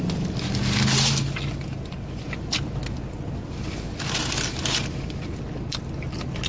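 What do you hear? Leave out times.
Close-up eating sounds of a loaded sub sandwich: bites with crunching, and chewing, over a steady low hum.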